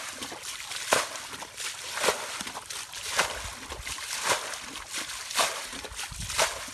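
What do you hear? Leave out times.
A bucket bailing water out of a shallow, muddy paddy pool to drain it for catching fish by hand.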